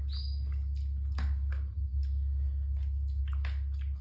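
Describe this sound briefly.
Eating sounds: metal spoons clicking and scraping on plastic plates, with wet chewing and smacking, some of them squeaky. A steady low hum runs under it all.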